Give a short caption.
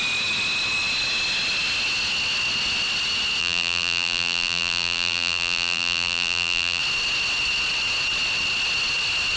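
F-15 Eagle's twin jet engines running as the fighter taxis.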